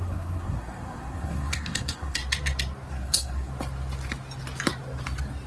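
Light clicks and scrapes from handling a Smith's Pack Pal wood-grating tinder maker and fatwood shavings, with a quick run of them about two seconds in, over a low steady hum.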